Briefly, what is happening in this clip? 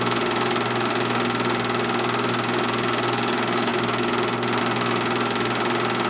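Steady whirring and humming of a film projector running, an even mechanical drone with faint ticks here and there.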